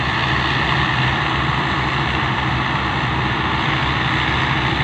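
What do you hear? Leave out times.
A combine harvester's diesel engine and threshing machinery run steadily while cutting rice, a low hum with a high whine over it. It grows slowly louder as the machine comes closer.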